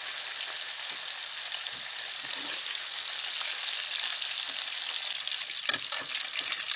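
Long green peppers deep-frying in hot oil in a pot: a steady crackling sizzle, with a slotted skimmer stirring them and lifting them out. There are a few light knocks, and one sharper knock about five and a half seconds in.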